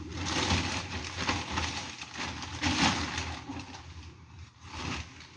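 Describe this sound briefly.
Plastic packaging crinkling and rustling in irregular bursts as a backpack is pulled out of a poly mailer and its clear plastic bag and handled.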